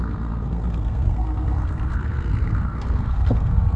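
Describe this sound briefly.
Steady low rumble of a small fishing boat at sea, with water and wind noise, under scattered light clicks and taps from hands handling fishing line and baiting a hook.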